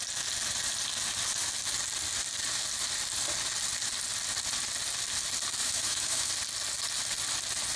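Onion slices frying in a pan on medium-low heat: a steady sizzle with small crackles.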